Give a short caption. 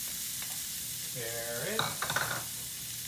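Diced onion, garlic and celery sizzling steadily in olive oil in a hot cast-iron skillet.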